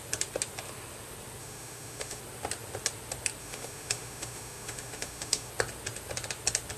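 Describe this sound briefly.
Buttons of a Texas Instruments TI-30X IIS scientific calculator pressed one after another, a run of soft, irregular clicks as a long string of figures is keyed in to be added up.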